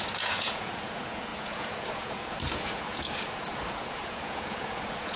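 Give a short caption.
Small hard plastic and metal parts and tools being handled on a workbench.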